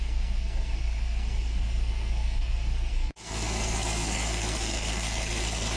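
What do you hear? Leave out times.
Rebuilt, turbocharged four-cylinder engine of a Volvo 360 GLT idling steadily on one of its first runs.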